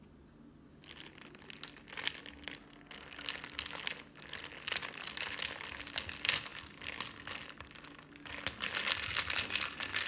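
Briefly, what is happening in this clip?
Ice cubes rattling and clinking in a glass mason-jar mug as a strawberry drink is stirred with a straw.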